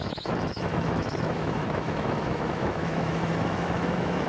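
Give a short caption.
Motorcycle engine heard on board at speed, with heavy wind rushing over the microphone. The engine note rises in two sweeps, holding steadier in between as the bike accelerates.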